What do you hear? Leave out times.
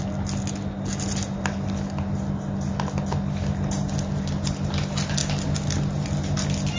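A cat crunching dry kibble from a metal bowl, a dense run of small crisp clicks over a steady low hum.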